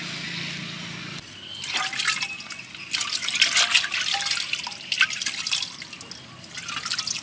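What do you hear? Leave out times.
Water in a clay pot as skinned frogs are washed by hand.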